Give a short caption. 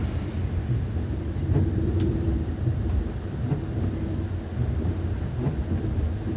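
KSRTC Airavat Club Class Volvo coach on the move: a steady low engine and road rumble with a faint hum.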